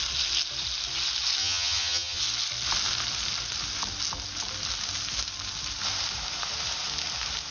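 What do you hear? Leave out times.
Shredded zucchini-and-potato pancake sizzling steadily as it fries in plenty of cooking oil in a nonstick pan, with a few sharp knocks along the way.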